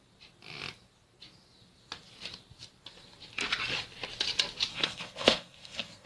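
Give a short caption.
Thick board-book pages and cut-out card flaps being handled and turned by hand.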